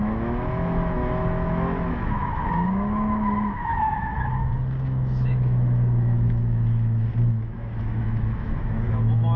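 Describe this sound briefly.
Nissan 350Z's 3.5-litre V6 heard from inside the cabin, revving up and down repeatedly as the car is drifted round a wet cone course, with tyres skidding on the wet surface.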